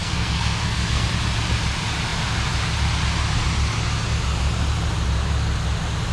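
Waterfall's rushing water, a steady even roar with a deep rumble underneath.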